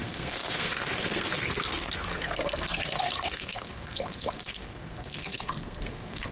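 Pond water dripping and trickling from a dip net heavy with duckweed as it is lifted out, in many separate drops with a brief splash about half a second in.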